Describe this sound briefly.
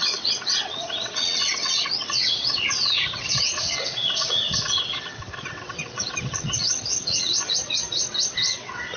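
Baya weavers chattering at their nest colony.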